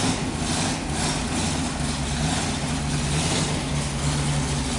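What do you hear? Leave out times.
383 stroker small-block Chevrolet V8 with a solid roller cam, started for the first time.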